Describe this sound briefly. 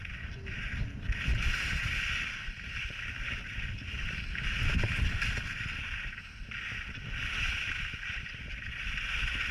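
Skis scraping over icy, hard-packed snow, the hiss swelling and fading with each turn through the moguls, over a low rumble of wind on the microphone. A few thumps break in.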